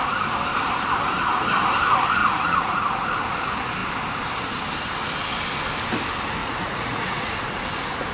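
A siren warbling rapidly up and down, fading out about three and a half seconds in, over steady street noise.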